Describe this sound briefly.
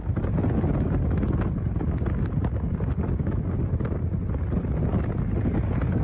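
Steady wind buffeting the microphone of a moving vehicle, with road noise underneath.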